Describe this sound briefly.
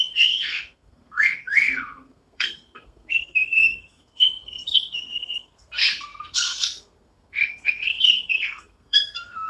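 Cockatiel singing.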